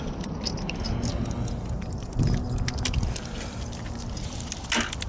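Wind buffeting the microphone in a steady low rumble, with scattered light clicks and taps and one sharper click about four and a half seconds in.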